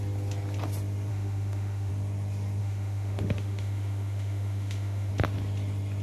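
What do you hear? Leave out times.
Steady low hum of running aquarium equipment, a deep tone with a stack of overtones that holds level throughout. A few short light clicks are heard now and then.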